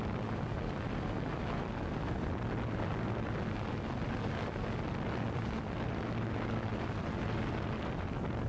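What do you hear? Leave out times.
Camera drone's propellers whirring steadily, with a low hum that wavers a little and wind noise on the microphone.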